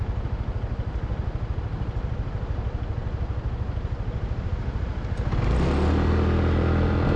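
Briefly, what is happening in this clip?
Yamaha NMAX scooter's single-cylinder engine and road noise while riding, with a steady low wind rumble on the microphone.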